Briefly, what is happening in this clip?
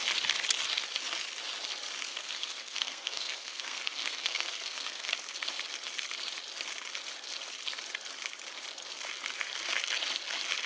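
Mountain bike tyres rolling over a gravel dirt road: a steady crackling crunch of grit under the tread.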